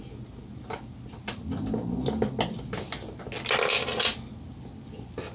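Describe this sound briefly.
Plastic and metal parts of a laser printer fuser unit clicking and tapping as they are handled and fitted by hand.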